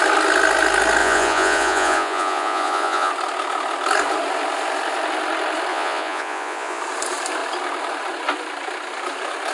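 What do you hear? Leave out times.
Diesel engine of a JCB 3DX backhoe loader running under load as the machine pushes soil with its front loader bucket.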